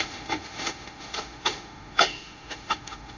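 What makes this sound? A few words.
magnet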